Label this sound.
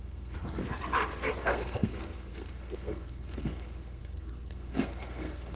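dog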